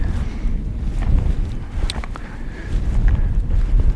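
Wind buffeting the microphone in a steady low rumble, with a few faint footsteps through moorland grass.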